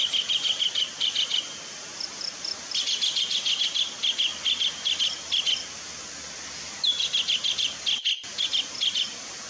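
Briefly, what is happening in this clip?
Collared kingfisher calling.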